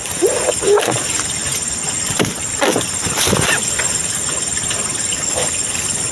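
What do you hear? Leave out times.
Pole-mounted harvesting chisel jabbing into the stalk at the base of an oil palm fruit bunch, giving a dozen or so sharp, irregular chops, some in quick pairs. A steady high buzz of insects runs behind.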